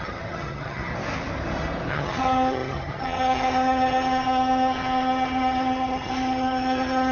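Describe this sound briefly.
Truck air horn.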